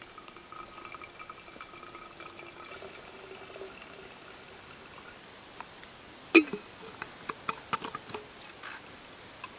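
Water running from a handheld filter into a stainless steel bottle, with a faint tone whose pitch creeps up slightly as the bottle fills. About six seconds in comes a sharp knock, followed by a run of light clicks as the bottle is handled.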